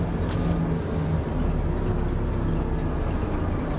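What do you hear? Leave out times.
Scania N230UD double-decker bus heard from inside the passenger saloon: the steady low drone of its diesel engine and drivetrain under way.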